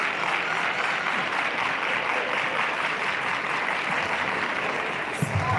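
Arena crowd clapping and cheering steadily, with a brief thud near the end.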